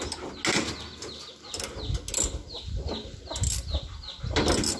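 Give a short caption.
Socket ratchet wrench clicking in quick runs as bolts are worked loose in an excavator's engine bay.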